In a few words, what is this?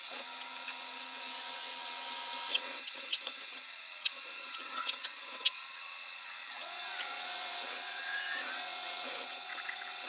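metal lathe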